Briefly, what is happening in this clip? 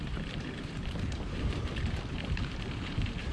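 Strong wind buffeting the microphone, an uneven low rumble with a few scattered light ticks.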